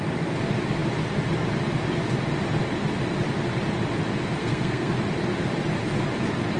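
Jet airliner engines running, a steady low rumble without rising or falling.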